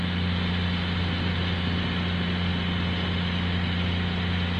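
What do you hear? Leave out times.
Steady low drone of a fishing boat's engine running, heard on board, with an even hiss above it.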